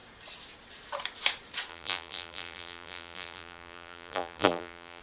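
Small handling noises from a plastic squeeze bottle in a gloved hand: a quick run of light clicks and crinkles, then two sharper knocks about a second before the end as the bottle is moved away from the beaker.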